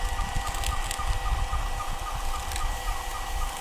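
Dry magnetic separator and its feed auger running on their small electric motors: steady tones with a chirp that repeats about five times a second.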